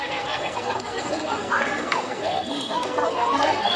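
Several people talking at once: overlapping chatter of a small crowd.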